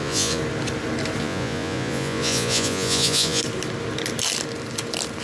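Trading cards being handled, then a foil card-pack wrapper crinkling and tearing open in a run of sharp crackles during the second half, over a steady low hum.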